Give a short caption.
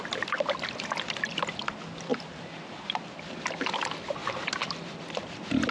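Water sloshing and splashing in a plastic gold pan as it is swirled and dipped in a tub of muddy water, washing down the gravel concentrate.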